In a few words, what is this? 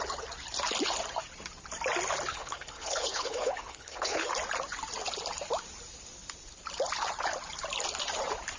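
water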